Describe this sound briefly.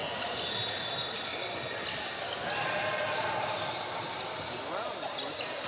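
Indoor basketball game in a large, echoing gym: a ball bouncing on the hardwood court, sneakers squeaking in short high chirps, and players and onlookers talking and calling out in an overlapping, unintelligible din.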